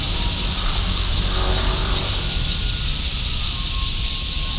甲蟲公園, Zhongli Dist., Taoyuan City - in the Park
in the Park, traffic sound, Cicadas, Garbage clearance time, Binaural recordings, Sony PCM D100+ Soundman OKM II